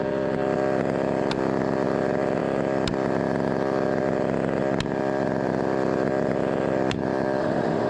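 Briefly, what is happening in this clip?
Chainsaw engine running steadily, its pitch swelling a couple of times.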